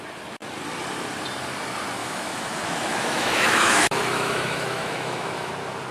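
Road traffic on a street: a steady hiss of passing vehicles, swelling as one passes close about three seconds in, then cutting off abruptly.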